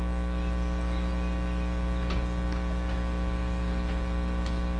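Steady electrical mains hum, a low buzz with many evenly spaced overtones, with a few faint ticks in the middle and near the end.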